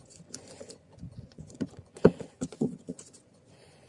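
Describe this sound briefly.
Jumper wires being handled and their plastic pin connectors pushed into a solderless breadboard: irregular light clicks, taps and rustling.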